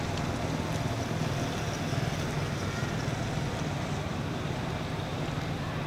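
Steady outdoor background noise: wind on the microphone over a constant low hum like distant traffic, with no distinct events.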